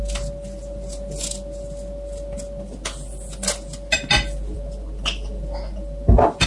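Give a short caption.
A table knife clinks against a jar and a ceramic plate and scrapes spread across crisp rusks, in irregular sharp clicks and short scrapes.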